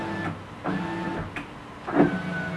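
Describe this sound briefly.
2013 Ford F-150 power window motor running the door glass up and down, with the door trim panel off, in a test that the glass clears a newly fitted speaker and its wiring.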